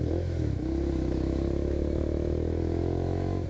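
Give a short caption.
KTM RC 200's single-cylinder engine running as the motorcycle rides along in traffic.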